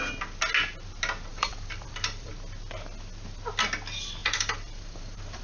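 Scattered light metal clicks and knocks from the steel parts of an indoor cycling bike being handled while the seat post is adjusted, with one sharp click about one and a half seconds in. A steady low hum runs underneath.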